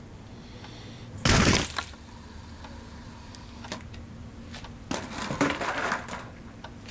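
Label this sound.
crash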